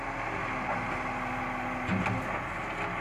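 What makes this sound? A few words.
garbage truck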